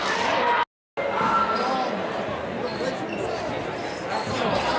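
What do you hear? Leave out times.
Basketball bouncing on a hardwood gym floor during play, with voices echoing around the gym.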